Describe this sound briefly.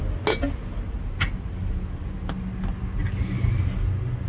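Button clicks of a small push-button remote switch for a car head unit, pressed by finger.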